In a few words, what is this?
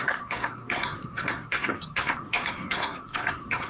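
dog drinking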